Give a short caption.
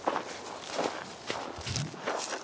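Footsteps of several people walking quickly through snow, a steady run of irregular crunching steps.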